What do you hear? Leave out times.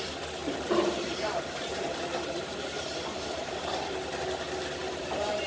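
Milking parlour machinery running with a steady hum, with water spraying from a washdown hose and indistinct voices over it.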